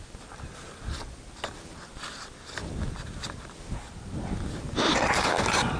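Boots crunching in dry snow: a short, loud burst of crunching for under a second near the end, after a few faint scattered clicks.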